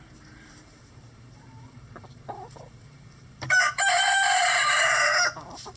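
A bantam rooster crowing once, a loud crow of about two seconds that starts with a short note, breaks briefly, then holds. Soft clucking from hens comes a little before it.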